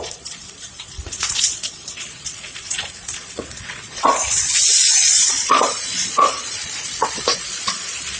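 Mashed roasted brinjal and chopped spring onion greens tipped into hot oil tempering in a nonstick kadai, sizzling, with a wooden spatula knocking and scraping against the pan. A burst of loud sizzling about halfway through settles into a steady lower sizzle.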